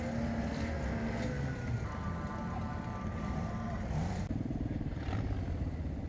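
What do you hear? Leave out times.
Motorcycle and off-road buggy engines running at low speed.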